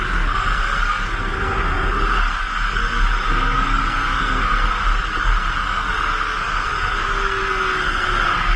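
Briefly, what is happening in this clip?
Snowmobile running at speed, its engine and track noise under heavy wind rush on the microphone. The engine note rises and falls a few times.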